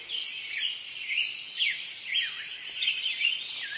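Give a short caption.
Dawn chorus: many songbirds singing at once, a dense, really loud mass of overlapping high chirps, whistles and trills.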